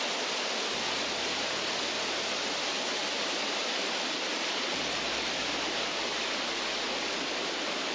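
Rain-swollen, muddy river rushing past in flood: a loud, steady wash of fast-moving water.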